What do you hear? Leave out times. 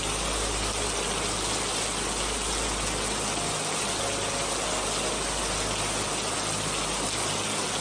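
Steady rainforest rain.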